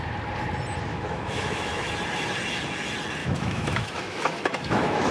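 Wind rushing over the camera microphone, with road-bike tyres running on asphalt, as the bike is ridden up a climb. The rush gets brighter and hissier about one and a half seconds in, and there are a few faint clicks near the end.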